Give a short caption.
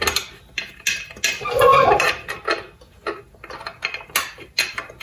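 Metal valve-chamber covers and small parts being handled and fitted against a flathead six engine block: a string of light clicks and clinks.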